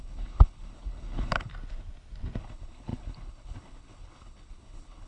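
Scattered knocks and bumps from someone moving about on a sailboat's deck, with one sharp knock, the loudest, about half a second in, over a low rumble.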